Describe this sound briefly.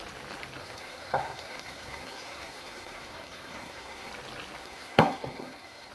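Thick fermented-fish mixture simmering in an aluminium wok with a steady bubbling hiss. A handful of sharp knocks and clinks sound as chopped vegetables are tipped in from a small bowl.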